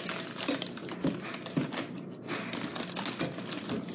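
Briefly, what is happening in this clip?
Light clicks and plastic crinkling from handling a lamp's coiled clear electrical cord as its twist tie is untwisted.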